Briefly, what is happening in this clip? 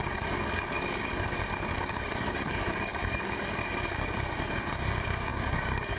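Kubota tractor's diesel engine running steadily under load, driving a rear-mounted bush hog rotary cutter as it mows pasture grass.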